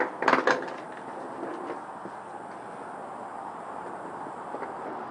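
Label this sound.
suitcase wheels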